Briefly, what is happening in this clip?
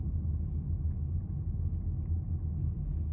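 A car driving, heard from inside.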